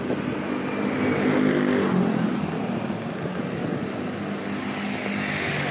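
A motor vehicle's engine passing close by, its hum swelling to a peak about a second in and then easing off into steady traffic noise.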